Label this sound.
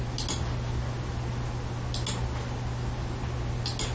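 computer mouse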